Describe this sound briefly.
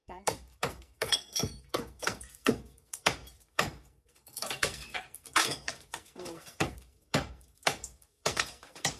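Hand hammering on roof timber and masonry: a few faint knocks.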